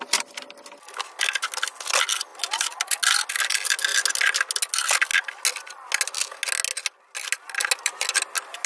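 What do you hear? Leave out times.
Hand tools, pliers and a chisel, working a thin pine board on a wooden bench. Irregular sharp clicks and taps go on throughout.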